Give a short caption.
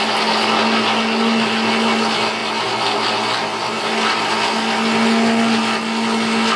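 Preethi mixer grinder with a stainless steel jar running at full speed, wet-grinding coconut, green chillies, cashews, raw rice and fennel with water into a paste.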